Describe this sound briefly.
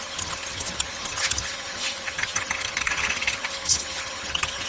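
Scattered small clicks, taps and rustles of an LCD monitor's circuit boards and perforated sheet-metal shield being handled and set back onto the panel during reassembly.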